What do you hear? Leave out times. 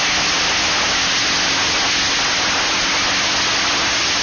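Wind rushing over an action camera's microphone on a Locost racing car at speed, with the car's engine running steadily underneath; the engine note shifts briefly a few times.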